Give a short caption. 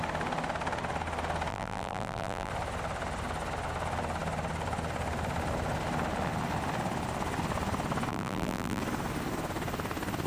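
UH-60 Black Hawk helicopter coming in to land, its main rotor and twin turbine engines growing steadily louder as it descends to a low hover over the field.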